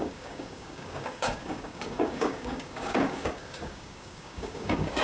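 Cardboard box being handled and cut open with a box cutter: scattered light taps and clicks on the cardboard, then a louder half-second scrape near the end.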